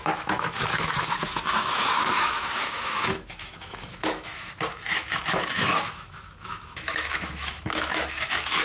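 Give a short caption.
Cheap plastic phone case being taken out of its packaging and handled: crinkling and tearing plastic with sharp clicks and taps of hard plastic, in bursts with short pauses.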